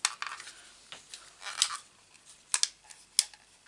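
Stampin' Up Tailored Tag hand punch working through white cardstock: several short, sharp clicks spread over a few seconds, with quiet handling between them.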